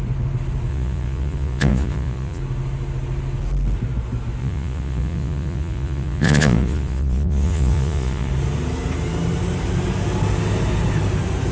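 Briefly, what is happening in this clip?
Heavy diesel truck engine running under load, heard from inside the cab of a loaded concrete mixer truck being pulled out of mud.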